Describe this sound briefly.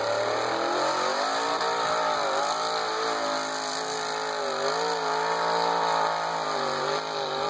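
Rock bouncer's engine revving in short bursts.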